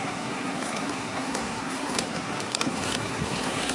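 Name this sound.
hum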